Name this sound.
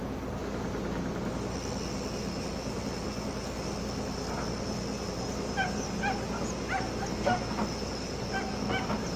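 ship engine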